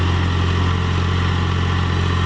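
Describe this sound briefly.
Mahindra 3525 tractor's diesel engine running steadily as the tractor works dirt with a rear box blade.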